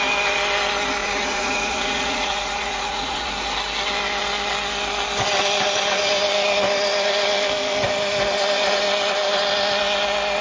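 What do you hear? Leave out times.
Electric grinder motor running steadily under load.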